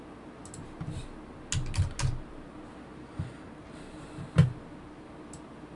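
Computer keyboard typing: a quick run of keystrokes about one and a half seconds in, then single taps, the loudest about four and a half seconds in.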